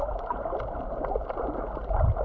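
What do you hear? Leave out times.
Muffled underwater sound picked up by a GoPro while snorkeling: water sloshing and gurgling around the camera.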